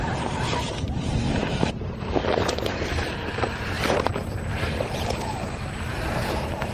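Electric motor and drivetrain of an RC rock crawler whining and rising and falling in pitch as it climbs a rock face, with scattered clicks and scrapes of tyres and chassis on the rock.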